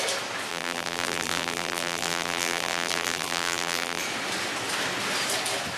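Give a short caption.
Heavy hail with rain pelting the roof, gutter and window.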